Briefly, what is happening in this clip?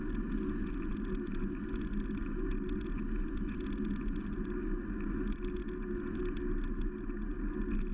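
Steady wind buffeting and road rumble on a handlebar-mounted camera on a moving bicycle, with light clicks and rattles from the mount over bumps in the road.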